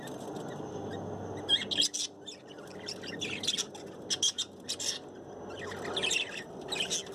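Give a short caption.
A group of budgerigars chirping and chattering in quick high bursts, with short pauses between the bursts, over a steady low background noise.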